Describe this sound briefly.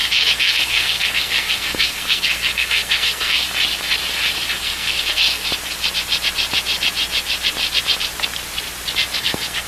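A chorus of rapid, pulsing animal calls.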